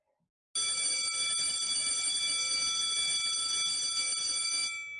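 Electric bell ringing steadily for about four seconds, starting under a second in, then stopping, its gong ringing on briefly as it fades.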